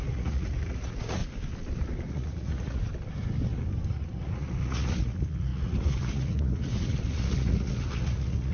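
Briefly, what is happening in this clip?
Wind buffeting the microphone and steady tyre rumble as a mountain bike rolls fast down a wet gravel track.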